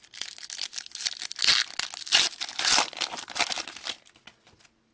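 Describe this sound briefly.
A hockey card pack's wrapper being torn open and crinkled by hand.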